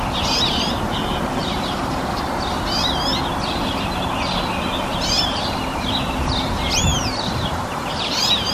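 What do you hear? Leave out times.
Goldfinch (jilguerito dominico) singing.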